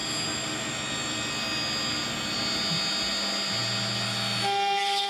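CNC router spindle running and milling a wooden tail plane spar, a dense cutting noise over a steady machine whine. About three-quarters of the way through the cutting noise drops away, leaving a steadier, clearer whine.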